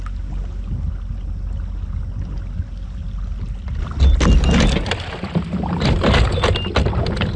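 Kayak hull scraping over a shallow, rocky bottom as it runs aground, in two loud bouts starting about four and about six seconds in, over a steady low rumble.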